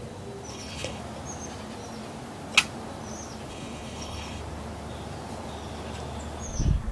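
Birds giving short high chirps every second or so over a soft outdoor hiss, with one sharp click about two and a half seconds in and a low thump near the end.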